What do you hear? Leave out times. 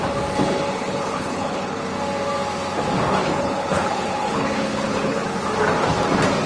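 Daewoo 220LC excavator's diesel engine running under hydraulic load with a steady whine as the machine swings and raises its boom.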